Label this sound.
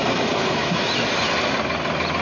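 tractor engine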